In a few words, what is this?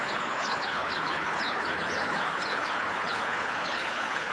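birds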